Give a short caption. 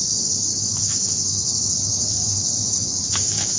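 A steady, high, continuous chorus of insects, typical of crickets, that neither starts nor stops.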